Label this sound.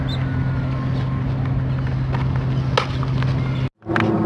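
catcher's mitt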